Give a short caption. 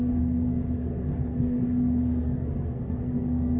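Standing tram's onboard equipment humming.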